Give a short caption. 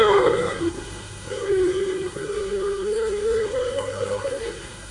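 A woman wailing in anguish: two long, drawn-out cries.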